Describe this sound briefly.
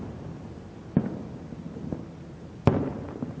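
Aerial firework shells bursting in a display.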